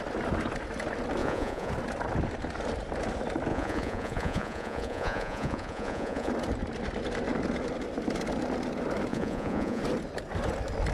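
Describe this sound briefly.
Mountain bike rolling downhill over a loose, rocky track: steady tyre noise on gravel and stones, with constant clatter and rattle as the bike runs over bumps.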